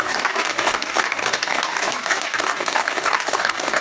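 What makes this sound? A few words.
crowd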